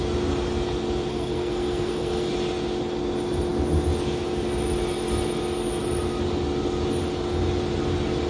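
Steady low hum with a faint hiss, with no distinct event: background room tone.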